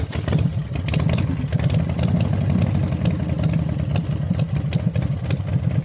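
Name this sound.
engine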